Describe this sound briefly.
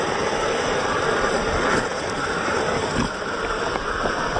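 Brushed electric motor and gear train of a 1:10 scale Axial SCX10 II RC crawler whining steadily as it crawls over loose rocks, its pitch wavering a little with the throttle. Scattered clicks come from stones under the tyres.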